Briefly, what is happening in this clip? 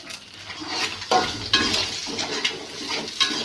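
A metal spatula scraping and tapping in a wok while food fries and sizzles in hot oil.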